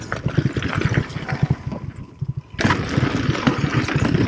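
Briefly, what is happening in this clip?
Downhill mountain bike riding fast down a dirt and gravel trail: tyres rolling and crunching over loose ground, with the bike clattering over bumps and wind rushing over the camera microphone. The noise eases off briefly a few times.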